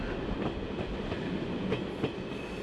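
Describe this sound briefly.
Train wheels squealing against the rail on a curve, heard from an open coach window.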